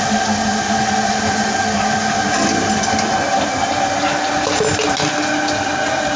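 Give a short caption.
Slotted metal spoon clinking and scraping against an aluminium kadai and a plate as besan-coated potato pakoras are lifted out of hot ghee, with the ghee sizzling steadily underneath. The clinks come at irregular intervals, several times over.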